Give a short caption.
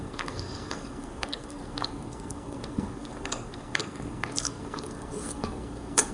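A person chewing boiled chicken wing meat, with scattered short wet mouth clicks and smacks.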